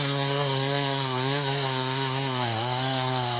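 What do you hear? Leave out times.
Jonsered CS2172 two-stroke chainsaw with a 24-inch bar and Stihl Rapid Super chain, cutting through a large red oak log at full throttle. The engine note holds steady under load.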